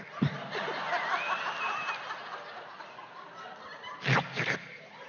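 A woman making gulping, slurping drinking noises with her mouth into a microphone, a quick run of short sharp sounds at first, with audience laughter and two more loud mouth sounds near the end.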